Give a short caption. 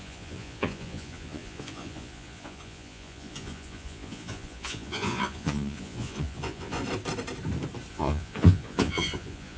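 Steel pry bar, wooden pallet and black iron pipe knocking and scraping on concrete as a heavily loaded pallet is levered up to set it onto the pipe as a roller. There are scattered knocks.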